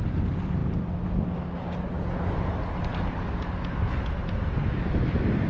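Wind buffeting the microphone as a dense low rumble, with a faint steady low hum under it that fades about three and a half seconds in.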